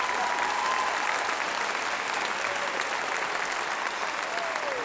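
Audience applauding: dense, steady clapping, with a few voices calling out over it.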